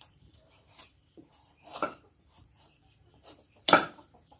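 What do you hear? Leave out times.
A cleaver chopping and shaving the skin off a large squash.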